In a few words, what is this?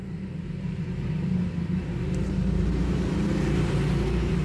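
vehicle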